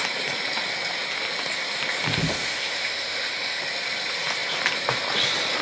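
A steady hiss, even and unbroken, with a soft low thump about two and a half seconds in.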